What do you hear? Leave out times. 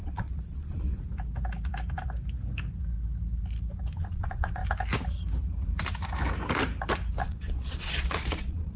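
Hands handling a small two-stroke engine's cylinder and crankcase: light metal clicks and rustling as the cylinder is worked down over the piston and lined up with the wrist pin.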